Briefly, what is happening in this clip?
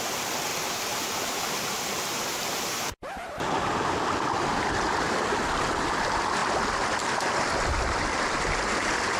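Mountain stream flowing and splashing over boulders and small cascades, a steady rush of water.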